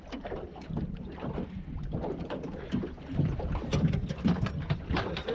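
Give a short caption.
Wind buffeting the microphone and water slapping against a small aluminium boat's hull.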